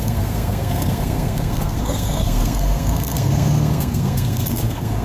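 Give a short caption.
Truck engine and road noise heard from inside the cab while driving in city traffic, the engine note rising and falling several times as the truck speeds up and eases off.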